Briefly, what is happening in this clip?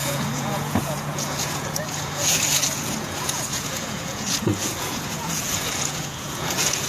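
Indistinct voices of people talking over steady road traffic and engine noise.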